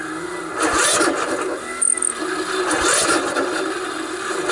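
Electric starter cranking a 16 hp Briggs & Stratton single-cylinder overhead-valve engine, turning it over slowly with a surge about once a second as it labours against compression, without the engine catching. It is really tough and struggling to turn over despite a good battery, which 9 times out of 10 means the valves need adjusting and too much compression is building up.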